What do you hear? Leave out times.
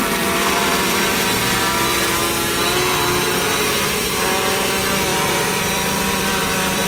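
Quadcopter's four Turnigy electric motors and propellers whirring as it hovers and descends to land, the pitch drifting as the motors adjust their speed.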